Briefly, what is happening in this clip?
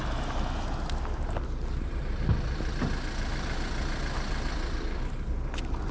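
A car passes close by.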